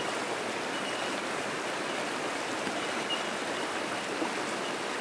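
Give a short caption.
Fast-flowing creek rushing steadily over rocks in a continuous white-water wash.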